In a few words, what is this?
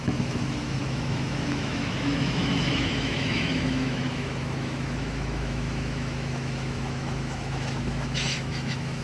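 knife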